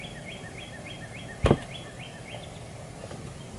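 A rhinestone-studded metal snap hair clip clicking once, sharply, about halfway in, as it snaps shut while being forced open: the clip's spring is stiff and hard to open. Behind it, a faint high chirp repeats about three times a second.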